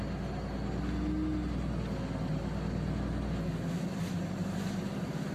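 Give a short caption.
LiAZ-5292.65 city bus's diesel engine and drivetrain running while the bus drives, heard from inside the passenger cabin over road noise.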